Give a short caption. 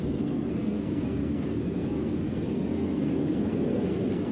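Motorcycle on the move: a steady, loud rumble of engine and wind buffeting the microphone.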